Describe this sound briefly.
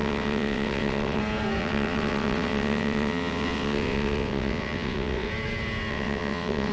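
A 400 cc supersport racing motorcycle engine, heard from on board at race pace.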